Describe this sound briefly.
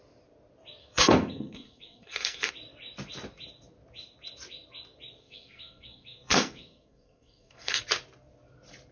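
Spring-loaded plastic toy dart pistol being cocked and fired.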